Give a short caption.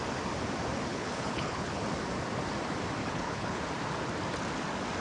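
Fast-flowing shallow river rushing over rocks: a steady wash of moving water.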